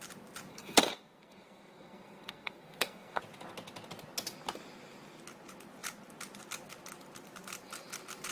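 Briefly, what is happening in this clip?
A 3x3 speedcube's layers being turned fast, giving clusters of rapid plastic clicks and clacks.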